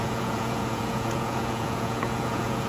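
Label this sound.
appliance hum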